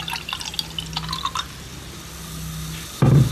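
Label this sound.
fizzy lemonade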